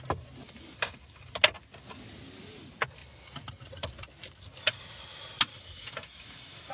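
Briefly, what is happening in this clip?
Parked car with people inside: a low steady hum under scattered sharp clicks and small knocks.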